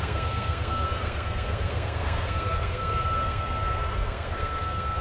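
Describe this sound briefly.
Coal train running by, a steady heavy low rumble with a thin, steady high-pitched tone held throughout.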